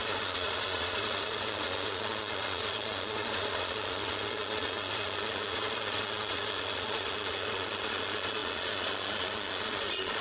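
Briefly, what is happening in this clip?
Excavator's diesel engine and hydraulics running steadily under load as it digs and swings soil into a dump truck, with a constant low hum.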